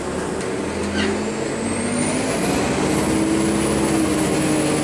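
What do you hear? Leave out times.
City bus driving in traffic, heard from inside the cabin: engine and drivetrain hum rising and falling in pitch as it pulls away and slows, over steady road noise.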